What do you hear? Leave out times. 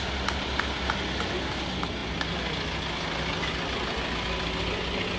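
Engine of an SML Isuzu ambulance running steadily as the vehicle moves off and passes close by.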